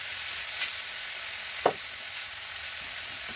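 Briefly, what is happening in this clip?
Ground seasoning frying and sizzling in a steel wok over a gas flame, stirred with a metal spatula that scrapes and knocks against the pan now and then.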